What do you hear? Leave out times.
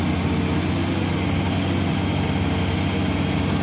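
Heavy diesel engines of Caterpillar earthmoving machines running steadily.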